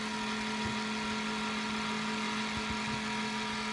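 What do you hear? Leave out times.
Steady dark ambient drone of several held tones over a hiss of static, unchanging throughout.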